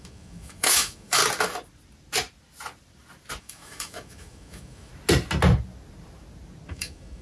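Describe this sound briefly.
Objects being handled and set down on a desk, among them a pen put down and a calculator placed on the desktop: a scattered run of sharp clicks and knocks.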